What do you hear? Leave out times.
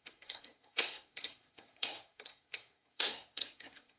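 Small wrench clicking as it turns a lawn tractor's brake adjusting screw down to put more pressure on the brake spring.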